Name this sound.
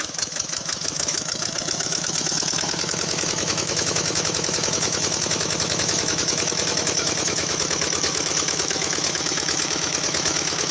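tractor engine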